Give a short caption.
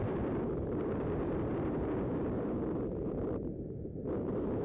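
Heavy wind buffeting on a motorcycle-mounted camera's microphone while riding a Suzuki SV650 at road speed.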